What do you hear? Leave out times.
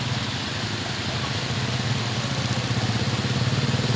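Road traffic on a wet road: motorcycles and other vehicles going by over a steady low engine hum. Late on, a passing engine rises and falls in pitch as it goes by.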